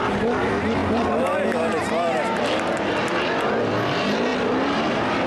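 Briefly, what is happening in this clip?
Several stock-car engines from the over-1800 cc modified class revving hard and rising and falling in pitch, overlapping one another, as the cars race on a dirt track.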